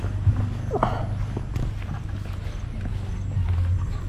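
Footsteps on a brick-paved path, a few faint knocks over a steady low rumble.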